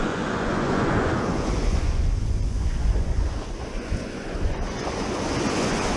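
Gulf surf breaking and washing in right at the microphone, a loud rushing hiss that swells as each wave comes in, with wind buffeting the mic as a low rumble.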